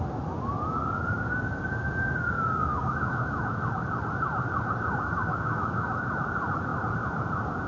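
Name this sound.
siren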